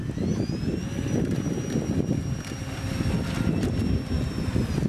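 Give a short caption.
Small electric motor and propeller of a homemade model seaplane whining as it taxis on water.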